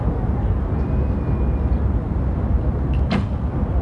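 A recurve bow shot: one sharp snap of the string's release about three seconds in, over a steady outdoor background hum.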